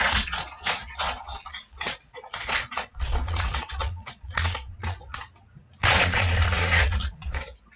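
Hockey card pack wrapper crinkling as it is torn open, then the cards being handled and slid against each other: a run of irregular crackles and rustles, loudest about six seconds in.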